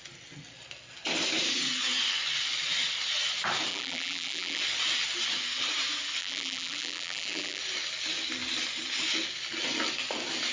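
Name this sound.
frying rice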